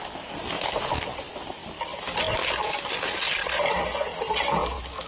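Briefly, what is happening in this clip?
Footsteps through grass and brush, with clothing and branches rustling against the body and scattered crackles and snaps as a person pushes through dense saplings.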